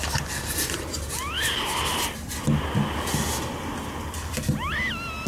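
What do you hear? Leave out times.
Small plastic toy figures clicking and tapping as they are handled and set against a plastic toy kitchen set.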